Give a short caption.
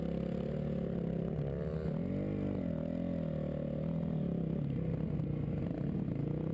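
Honda four-stroke single-cylinder dirt bike engine running under the rider, its pitch rising and falling over and over as the throttle is opened and closed.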